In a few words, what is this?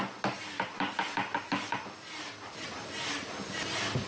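woodworking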